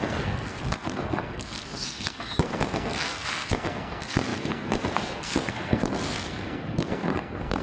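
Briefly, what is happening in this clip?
Fireworks: a dense run of crackling, popping and bangs.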